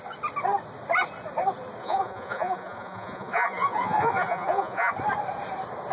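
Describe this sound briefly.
A dog whining in high, wavering tones, broken by about six short, sharp yips.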